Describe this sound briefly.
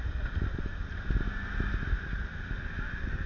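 Wind buffeting the microphone: a steady low rumble broken by irregular low thumps, with a thin hiss above.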